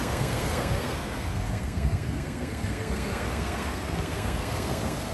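Steady rushing of lake waves washing in, with wind rumbling on the microphone.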